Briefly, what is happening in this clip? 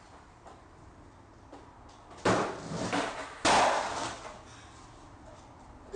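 Skateboard on a wooden table-top ledge during failed backside 180 attempts: wheels rolling rough on the wood, broken by several sharp clattering slaps as the board and feet come down.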